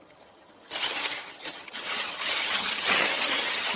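Thin plastic produce bag rustling and crinkling as it is handled, starting about a second in and loudest around the middle.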